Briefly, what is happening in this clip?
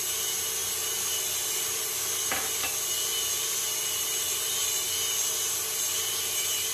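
KitchenAid Ultra Power stand mixer running steadily, its wire whip beating cream cheese cupcake batter in a steel bowl.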